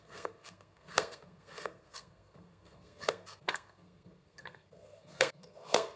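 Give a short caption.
Kitchen knife chopping raw potato into thin strips on a wooden cutting board.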